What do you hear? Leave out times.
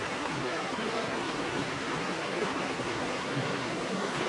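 Stream water rushing steadily over rocks, a constant even flow with no change in level.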